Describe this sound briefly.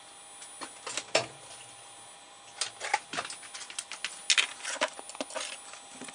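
A PC's hard disk whine, sped up fourfold so that it sounds high-pitched and seriously sick, under irregular sharp metal clicks and taps as a screwdriver and a steel drive handle are worked.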